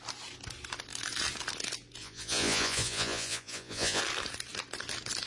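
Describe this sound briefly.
Foil wrapper of a Select football trading card pack being torn open and crinkled by hand.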